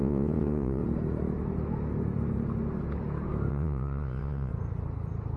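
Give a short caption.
Motorcycle engine running with wind and road noise while riding.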